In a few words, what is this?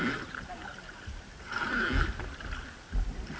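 rowboat oar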